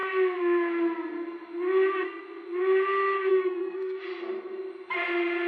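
Steam whistle from the sound system of a Lionel O-gauge Greenbrier model steam locomotive, sounded in a series of blasts: a long blast that sags in pitch as it trails off, a short one, another long one, and a fresh blast starting near the end.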